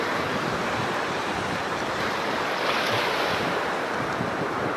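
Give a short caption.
Sea surf breaking and washing up over sand and rocks, a steady rush that swells louder in a few surges, with wind rumbling on the microphone.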